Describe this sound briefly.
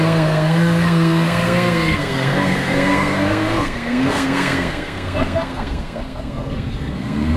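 Can-Am Maverick X3 side-by-side's turbocharged three-cylinder engine revving up and down as the machine drives through sand and water, heard close up from on board.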